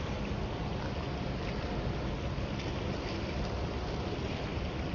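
Steady rushing of the fast, swollen river flowing out below a dam that is releasing water, mixed with wind noise on the microphone.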